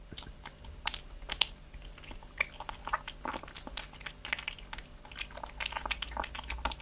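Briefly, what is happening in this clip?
A kitten chewing and biting chunks of raw meat: a dense, continuous run of small clicks and crunches.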